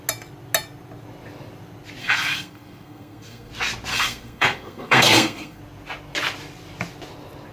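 Tableware on a tray being handled: two sharp clicks in the first second, then scattered short knocks and scrapes, the loudest about five seconds in.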